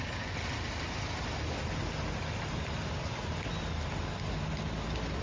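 Heavy engines idling: a steady low rumble.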